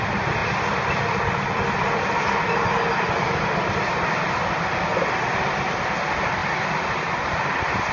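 Steady noise of highway traffic, cars and semi trucks, with no single vehicle standing out.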